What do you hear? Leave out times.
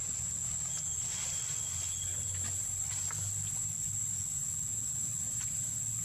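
A steady, high-pitched insect drone, with a low steady rumble beneath it and faint scattered clicks and rustles.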